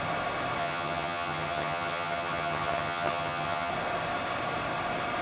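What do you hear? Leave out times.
Steady ventilation hum filling a large, empty indoor arena.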